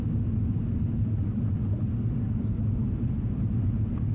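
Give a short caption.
Airbus A380 cabin noise during the climb after takeoff, heard from a rear economy seat: a loud, steady low drone of the four engines at climb thrust mixed with the rush of airflow past the fuselage.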